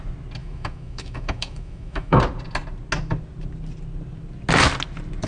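Light plastic clicks and taps from ink bottles and tank caps being handled while the tanks of an Epson EcoTank printer are filled. Two short, louder rustles stand out, about two seconds in and near five seconds in.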